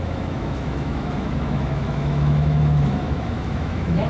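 Inside a Nova Bus LFS city bus under way: a steady low drone from the engine and road. An engine hum swells about halfway through, then drops back.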